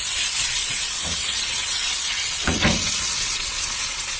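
Boiled potato rounds sizzling in hot oil and lamb tail fat in a frying pan as the pan is shaken. One knock comes a little under three seconds in.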